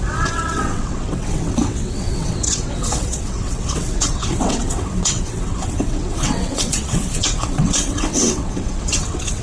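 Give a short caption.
Close eating sounds: soft chewing and mouth smacks, with fingers mixing rice on a ceramic plate.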